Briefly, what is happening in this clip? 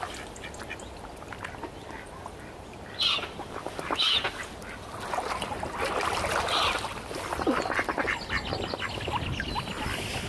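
Mallard ducks quacking.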